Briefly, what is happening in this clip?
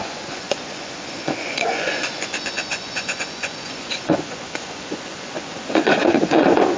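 Spray paint cans and tools being handled on a work surface: scattered sharp clicks and knocks.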